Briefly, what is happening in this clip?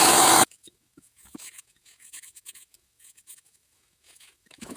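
Two bursts of steady rushing air noise from a small electric blower, such as a hair dryer used to dry a watercolour layer.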